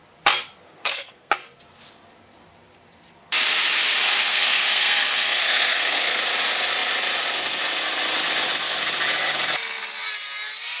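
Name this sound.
angle grinder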